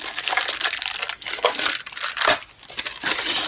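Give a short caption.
Clear plastic film wrapped around a small cardboard box crinkling and tearing as hands work to peel it off.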